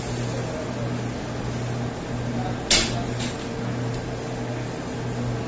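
Steady low machine hum with a faint steady tone above it, and a single sharp click or knock about three seconds in.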